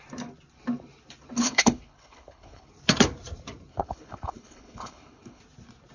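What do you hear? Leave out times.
Tongue-and-groove pliers gripping and turning a threaded brass fitting on boiler piping.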